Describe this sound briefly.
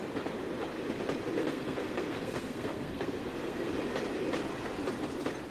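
Three-car Class 117 diesel multiple unit passing, its underfloor diesel engines running with the wheels clicking over the rails.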